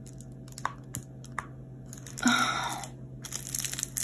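Clear plastic protective film being peeled off the sticky poured glue of a diamond-painting canvas, clinging so that it has to be pulled forcefully. A few faint clicks, then a rustling, tearing crackle of plastic about two and a half seconds in, and more crackling near the end.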